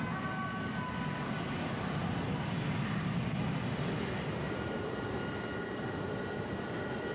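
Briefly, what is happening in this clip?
Avro RJ85 taxiing on its four turbofan engines at low thrust: a steady loud jet rumble with several high, even whining tones over it.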